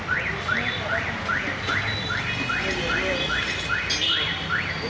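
A high chirp repeating steadily about two to three times a second, each chirp rising and then falling in pitch, over a low background rumble.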